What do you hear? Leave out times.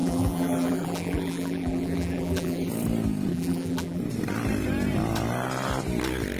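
Dirt bike engines revving up and dropping back over and over as the bikes ride a motocross track.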